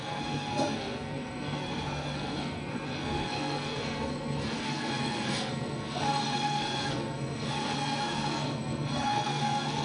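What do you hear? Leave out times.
Automatic glue spray line for foam panels running.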